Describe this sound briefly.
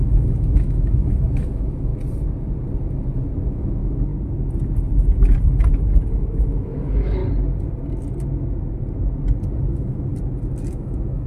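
Steady low road and engine rumble heard inside a moving car's cabin.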